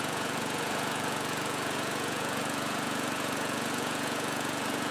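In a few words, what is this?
lawn mower engine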